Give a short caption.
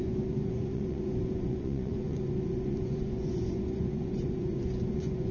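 Airbus A320neo cabin noise during taxi, heard inside the cabin by the wing: its Pratt & Whitney PW1100G geared turbofans run at taxi power as a steady rumble with a constant mid-pitched hum.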